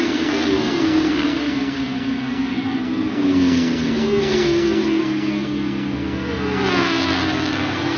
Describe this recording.
British Superbikes 2005 ... 600 free practice one (contd) ... one point stereo mic to minidisk ...